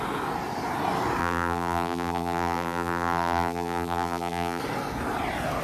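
Small handheld gas torch burning with a steady rushing hiss of blue flame as it is passed over wet poured acrylic paint.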